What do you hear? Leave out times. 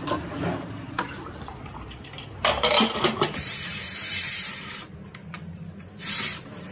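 Cooking sounds from an aluminium pressure cooker and a pan: a spoon scraping and clinking against the metal while liquid is poured in and stirred. The clatter comes and goes.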